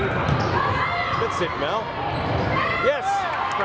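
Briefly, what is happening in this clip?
Basketball game in a gym: a ball bouncing on the court floor amid a steady mix of crowd voices and shouts, echoing in the large hall.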